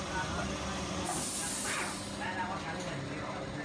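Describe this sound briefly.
Small automatic sachet packing machine running, its mechanism clicking.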